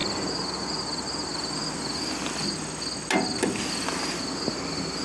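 Steady pulsing chirring of insects, with a sharp click a little past halfway through and a lighter click just after it.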